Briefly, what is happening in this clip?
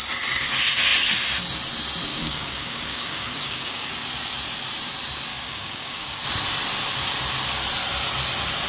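Electric air pump running and blowing air through a hose to inflate an inflatable boat: a steady high whine with rushing air.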